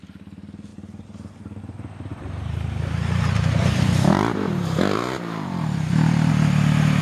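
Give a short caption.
Sport quad ATV engine revving and running hard on a dirt track, its pitch rising and falling with each throttle burst and gear change.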